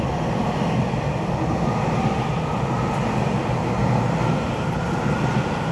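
Taiwan Railway EMU3000 electric multiple unit running through a station platform without stopping, a steady loud rumble of wheels on rails with a faint high whine over it.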